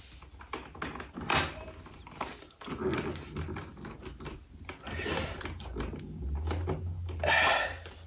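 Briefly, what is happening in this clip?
Phillips screwdriver turning a long mounting screw through a light switch's yoke and a plastic box extender into the electrical box: irregular small clicks and scrapes of metal and plastic.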